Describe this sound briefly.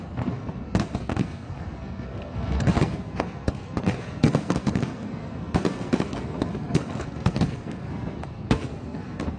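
Aerial fireworks display.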